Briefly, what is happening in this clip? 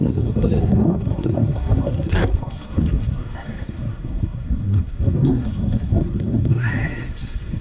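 Rubbing and scuffing of a body-mounted camera moving with a climber jamming up a granite finger crack, as tape-gloved hands and clipped gear shift against the rock. The sound comes in uneven swells.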